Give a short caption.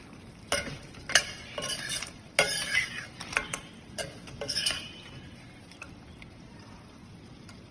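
Metal ladle scraping and clinking against a stainless steel kadai as a thick crab masala is stirred, over a low sizzle from the pan. The scrapes come in irregular bursts.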